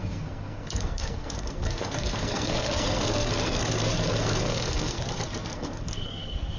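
Sewing machine running as it topstitches through the gathered elastic waistband of a palazzo. It starts with a few clicks about half a second in, runs steadily with a low hum and slows to a stop near the end.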